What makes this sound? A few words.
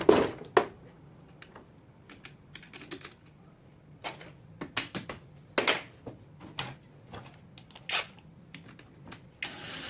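hand tools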